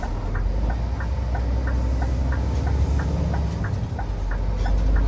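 Lorry's turn-signal indicator ticking steadily, about three ticks a second, over the low running of the lorry's diesel engine heard inside the cab.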